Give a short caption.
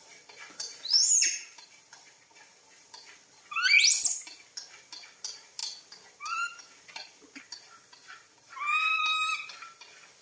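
Corn kernels being stirred in a metal wok, the utensil scraping and tapping the pan in quick short strokes.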